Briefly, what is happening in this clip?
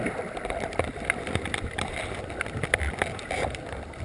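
Underwater reef ambience heard through a GoPro's waterproof housing: a low, muffled water surge with a steady scatter of sharp clicks and crackles.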